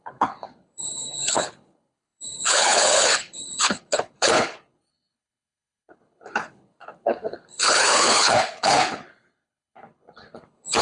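Cordless power driver running in several short bursts, each up to about a second long, snugging up the bolts of a motorcycle seat backrest.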